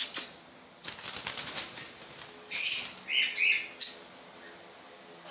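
Caged parakeets flapping their wings in a quick flurry about half a second in, with a couple of sharp knocks just before it, then a few short, harsh calls around the middle.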